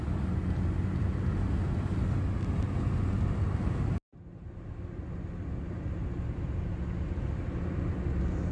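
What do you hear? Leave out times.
Steady low road and engine noise inside a moving car's cabin.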